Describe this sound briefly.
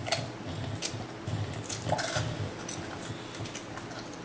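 English bulldog crunching and chewing a bite of ice cream cone with its mouth open: a string of irregular short crackly crunches and wet smacks.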